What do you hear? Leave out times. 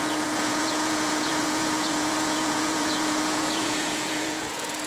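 2015 Ford Fiesta engine running steadily on fresh oil.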